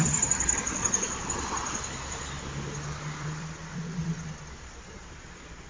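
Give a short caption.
Several cars and vans passing on a residential street, with engine hum and tyre noise.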